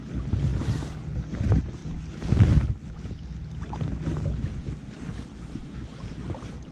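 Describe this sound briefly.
Wind buffeting the microphone by open water.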